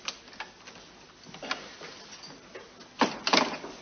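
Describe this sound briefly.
A series of irregular wooden knocks and bangs.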